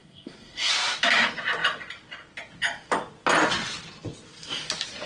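Metal strip being handled and set down on a wooden workbench: a few clatters and knocks, the sharpest about half a second in and another a little past halfway, with small clicks between.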